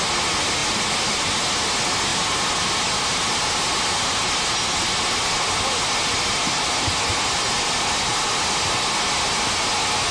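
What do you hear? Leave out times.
Steam locomotive letting off steam: a loud, steady hiss of escaping steam that does not let up.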